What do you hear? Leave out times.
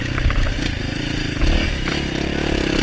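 Yamaha SR500's single-cylinder four-stroke engine being ridden hard, revving up and dropping back again and again as it is opened up and shut off.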